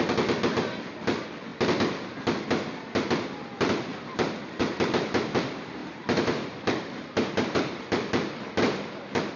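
A fireworks display going off in a rapid barrage: sharp bangs about two or three a second, each one trailing off into the next.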